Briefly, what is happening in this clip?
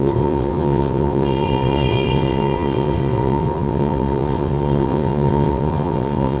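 Electric street tram moving along its tracks, heard from inside the driver's cab: a steady motor whine over a rolling rumble of wheels on rails.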